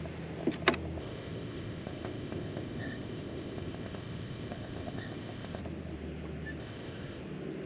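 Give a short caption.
Hands rigging a pilchard bait on a bait needle and wire hook rig.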